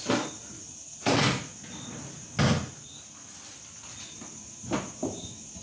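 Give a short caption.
Refrigerator drawer and plastic produce containers being handled: a series of sharp knocks and clunks.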